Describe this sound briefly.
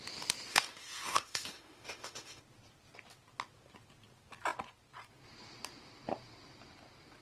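Trading card pack being opened and its cards handled.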